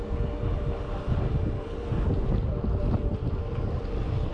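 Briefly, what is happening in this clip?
Wind rushing and buffeting against the microphone while riding at speed on an electric scooter.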